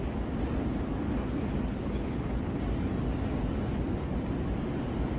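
Diesel locomotive engine running as the locomotive rolls slowly forward: a steady low rumble with a hiss over it.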